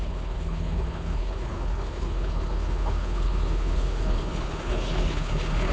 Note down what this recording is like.
A beautiful park with lots of water and its inhabitants in Arnhem.